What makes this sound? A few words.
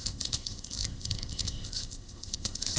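fish scaling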